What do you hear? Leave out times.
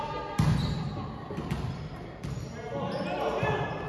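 Volleyball rally in a gym: several sharp thuds of the ball being hit and striking the floor, echoing in the hall, mixed with players' loud shouted calls.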